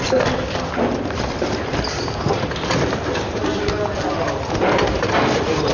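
Classroom bustle as a class breaks up: footsteps and chairs and desks knocking on a hard floor, with indistinct chatter from many students.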